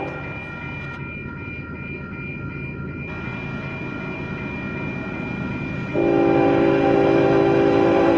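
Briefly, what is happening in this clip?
Diesel freight locomotive horn sounding the grade-crossing signal.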